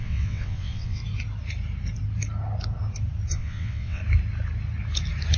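Irregular small crisp clicks and crunches of a macaque chewing food, over a steady low rumble.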